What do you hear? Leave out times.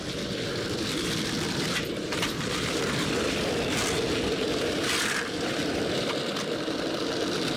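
Skateboard wheels rolling on pavement, with scattered clacks of the board popping and landing.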